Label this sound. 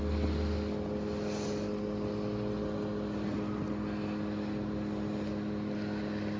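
motor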